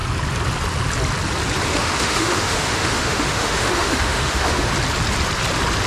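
Shallow river water rushing steadily over stones, with legs wading and splashing through the current.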